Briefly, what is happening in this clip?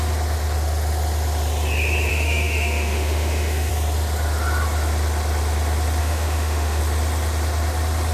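1957 Ford Thunderbird's Y-block V8 idling steadily while its ignition timing is being set by turning the distributor.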